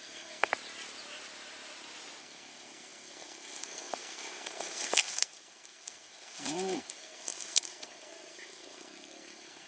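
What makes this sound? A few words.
swamp ambience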